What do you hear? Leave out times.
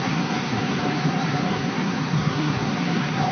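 Vehicle interior engine hum and road noise while driving.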